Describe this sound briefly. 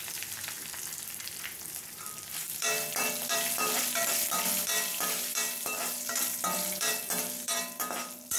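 Hot oil sizzling with a tempering of dal, dried red chillies and curry leaves in a metal kadai.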